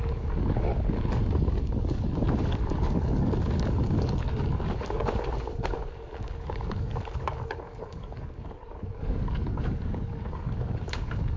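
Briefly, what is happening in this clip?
Skateboard wheels rolling over a packed-dirt trail: a steady low rumble with scattered crackles of grit and twigs under the wheels, and wind on the microphone.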